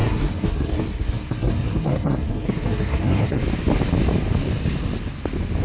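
Wind buffeting the phone's microphone with a low, uneven rumble, over small sea waves breaking and washing up onto the sand.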